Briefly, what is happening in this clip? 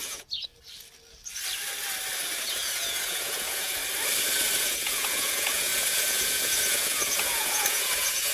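Electric drive motors and gearbox of a homemade RC tractor whining and rattling as it drives over loose dirt pulling a tined plow, the whine rising and falling in pitch. The sound stops abruptly a few times and comes back.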